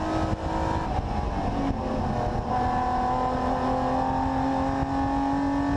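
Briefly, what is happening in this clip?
Race car engine heard from inside the cabin, pulling hard up a hill climb.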